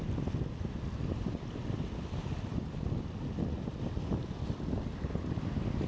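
Wind buffeting the microphone in steady gusts, over sea waves washing across shoreline rocks.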